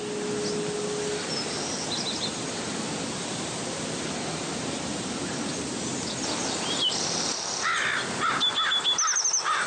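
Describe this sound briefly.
Wild birds chirping and singing over a steady outdoor hiss.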